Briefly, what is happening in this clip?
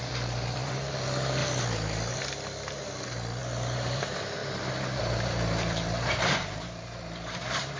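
Skid steer engine running hard under load.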